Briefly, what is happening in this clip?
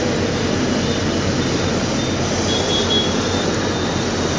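Steady noise of traffic driving through flood water: a vehicle's engine running with water sloshing and splashing under the wheels, heard from inside the vehicle. Faint short high beeps repeat throughout.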